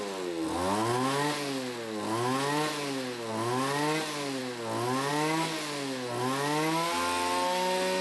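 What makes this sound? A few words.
brush cutter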